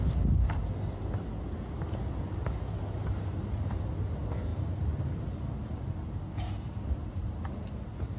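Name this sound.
insect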